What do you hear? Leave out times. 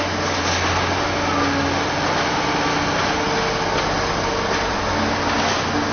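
Liebherr 946 excavator working under load: its engine and hydraulic tones rise and fall with the digging, and knocks and cracks of demolition debris breaking come through at intervals.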